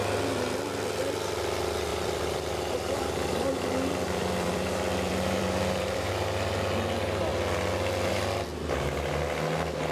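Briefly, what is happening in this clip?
Nuffield Universal tractor's engine running loud and continuously under load while pulling the sled. Its pitch shifts up and down several times, with a few brief dips in loudness.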